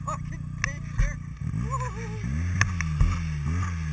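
Arctic Cat 1100 Turbo snowmobile's turbocharged four-stroke twin running under throttle. Through the second half its note swings up and down in pitch several times as the throttle is worked, with a few sharp knocks from bumps.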